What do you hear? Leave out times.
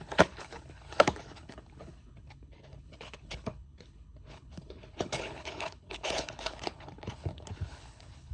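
Cardboard booster box lid being folded back and tucked in to form a display.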